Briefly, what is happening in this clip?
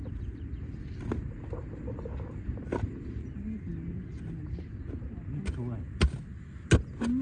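A long-handled hoe chopping and scraping into loose, stony soil, making irregular sharp strikes over a low background rumble.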